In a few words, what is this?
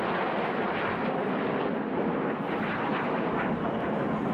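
jet aircraft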